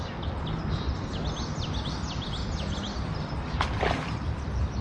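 Birds chirping in a rapid run of short, falling high notes over steady low outdoor background noise, with one brief sharp sound about four seconds in.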